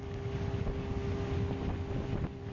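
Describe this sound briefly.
Outboard motor of a rigid inflatable boat running steadily at speed, a constant drone under heavy wind buffeting on the microphone. Water rushes and slaps against the hull.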